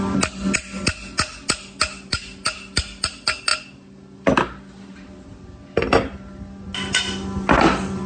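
Metal parts handled on a concrete floor: a quick run of about a dozen sharp clicks, coming slightly faster toward the end, then a few separate knocks as the aluminium bearing housings are set down.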